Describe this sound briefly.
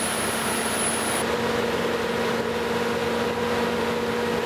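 300 kW Generac standby diesel generator set running at steady speed.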